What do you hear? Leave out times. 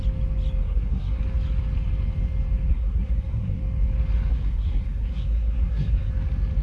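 Harbour ambience.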